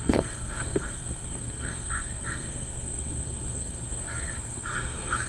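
Distant birds calling in short repeated notes, two runs of three or four calls, over a steady high insect drone. A sharp click comes just under half a second in.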